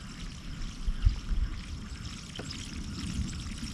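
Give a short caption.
Water trickling and splashing against a moving kayak, with scattered light clicks.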